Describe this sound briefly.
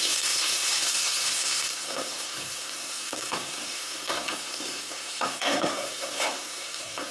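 Onions and green peppers sizzling in oil in a nonstick frying pan, stirred with a perforated metal skimmer that scrapes and taps against the pan now and then.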